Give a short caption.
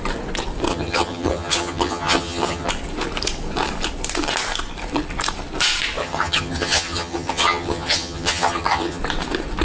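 Close-miked eating sounds of a cooked lobster: the shell cracking and crackling as gloved hands break it open and pull out the meat, mixed with biting and chewing and the crinkle of plastic gloves. The clicks are dense and irregular throughout.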